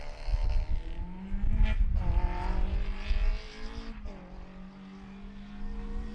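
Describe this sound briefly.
Racing car engines at high revs, the pitch climbing and dropping with gear changes and lifts.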